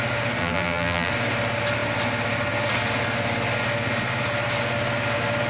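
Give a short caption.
Concrete mixer truck's diesel engine running steadily as the truck discharges concrete down its chute, with a steady whine over the engine.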